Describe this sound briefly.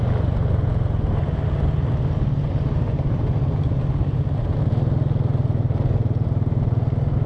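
Motorcycle engine running steadily under way, with a constant low hum and wind and road noise on the camera.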